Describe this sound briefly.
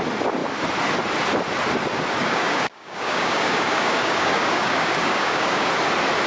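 A large waterfall's heavy water pours down in an even, steady rush.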